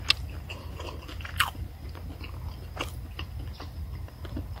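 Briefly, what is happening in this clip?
A person chewing chicken with the mouth close to the microphone: faint, scattered soft clicks and smacks of eating, over a low steady rumble.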